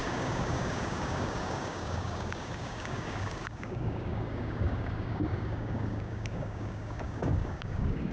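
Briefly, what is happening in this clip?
Small boat's outboard motor running steadily.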